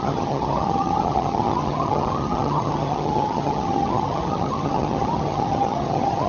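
A pack of coyotes howling and yipping in chorus, several wavering, overlapping calls rising and falling in pitch, with no break. The pack is answering another pack's calls.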